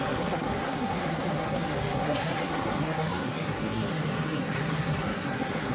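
Steady low mechanical hum, with a few faint held tones over it and one sharp click about two and a half seconds in.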